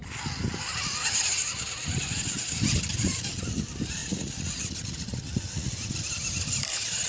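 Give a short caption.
Clicks and taps from handling the wiring and receiver of a homemade radio-controlled 4x4 truck.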